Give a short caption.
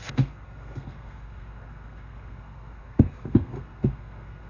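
Rustling of tissue paper as a pair of Nike Dunk High sneakers is handled.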